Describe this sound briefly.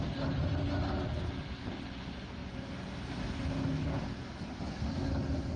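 Diesel earthmoving machines working.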